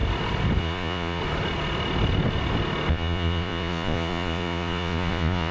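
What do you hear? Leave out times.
Honda scooter being ridden at a steady cruising speed, its engine and drive running evenly under a heavy, irregular wind rumble on the microphone.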